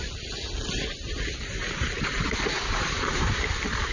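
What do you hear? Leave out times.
Wind rushing over the microphone on a fast sled ride downhill, with snow hissing under the sled: a steady, loud rushing noise with a deep rumble.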